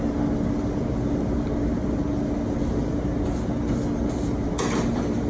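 Steady low machine hum with a constant low drone, typical of kitchen ventilation or refrigeration running, and one brief sharp knock about four and a half seconds in.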